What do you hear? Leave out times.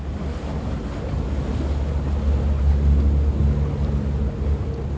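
A small motorboat's outboard motor running as its propeller churns the canal water, a low engine hum over a rushing wash of water.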